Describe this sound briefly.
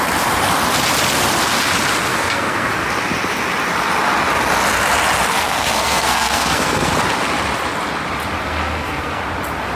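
City street traffic: cars passing on the avenue.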